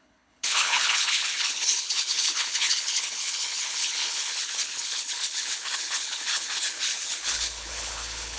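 Compressed air from an air-compressor blow gun hissing loudly as it blows the gook out of a chainsaw's cover, starting suddenly about half a second in. A low steady hum comes in near the end.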